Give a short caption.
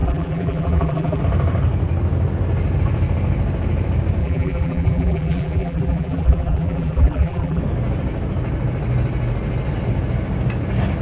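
A heavy engine running steadily: a loud low drone with fainter steady whining tones above it.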